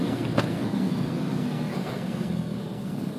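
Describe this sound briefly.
A steady low motor hum.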